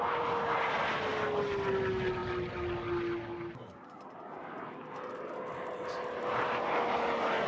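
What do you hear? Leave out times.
Sports cars passing at very high speed on an open highway: engine and rushing wind-and-tyre noise swell and fade.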